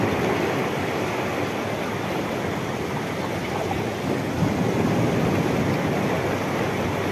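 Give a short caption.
Shallow stream rushing steadily over pebbles at its mouth on a shingle beach, with small waves breaking on the shore behind it.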